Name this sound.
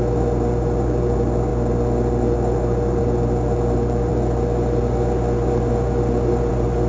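machine hum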